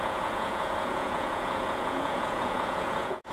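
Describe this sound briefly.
KiHa 40 diesel railcar standing with its engine idling: a steady mechanical hum with a low rumble.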